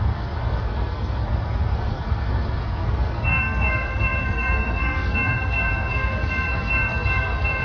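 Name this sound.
crossing bell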